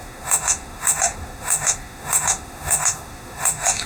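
Six quick double clicks of a computer key or button being pressed and released, about one every 0.6 s. Each press steps the graphing calculator emulator's trace cursor one step along the curve.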